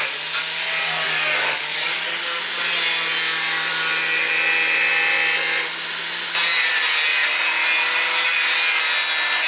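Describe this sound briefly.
DeWalt angle grinder with a cut-off disc cutting through rusted sheet steel, its motor whine dipping in pitch as the disc bites.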